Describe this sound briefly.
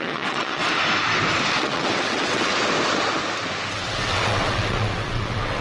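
Boeing 767-300F freighter landing: steady jet engine noise just after touchdown and through the rollout on the runway.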